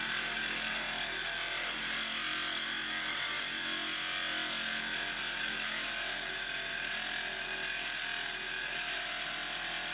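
Steel chisel blade held against a spinning Nu-Tool heavy-duty bench grinder wheel, a loud, steady grinding hiss as the bevel is ground. About a second before the end the chisel is lifted off and the grinding cuts off suddenly, leaving only the grinder motor running.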